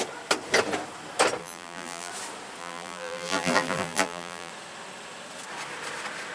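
Metal tongs clicking and tapping against a waffle iron's plates, then a short run of clattering metal knocks about three and a half seconds in as the iron is closed and flipped over.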